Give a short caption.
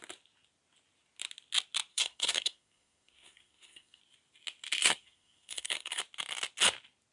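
Velcro hook-and-loop strips being peeled apart again and again.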